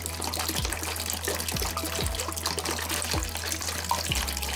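Water pouring slowly from an upside-down plastic soda bottle into a plastic tub: a steady trickling splash, with air bubbling up into the bottle as it empties.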